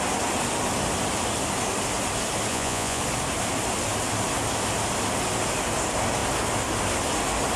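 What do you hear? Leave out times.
Steady rush of water pouring into a concrete sump pit as it is filled for a wet test of its submersible pumps.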